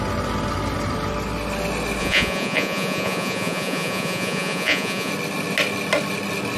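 Chef's knife slicing through button mushrooms and knocking on a wooden cutting board: five sharp knocks, the first about two seconds in, over a steady background hum.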